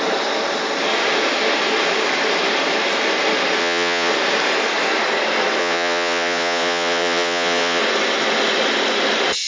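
Metal lathe turning aluminum bar stock under power feed: a steady whir and hiss of the spinning chuck and the cut. A little over nine seconds in the sound changes abruptly, its low part dropping out and leaving a thinner hiss.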